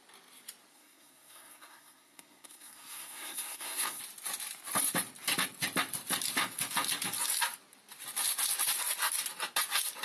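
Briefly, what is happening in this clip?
Baking parchment crinkling and rustling as it is handled.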